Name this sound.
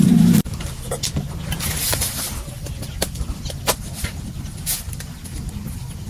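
fire crackling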